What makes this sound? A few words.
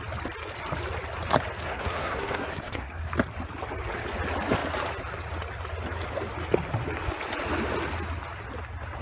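water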